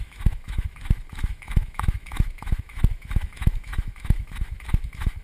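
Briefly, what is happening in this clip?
Skateboard rolling fast over a hard floor.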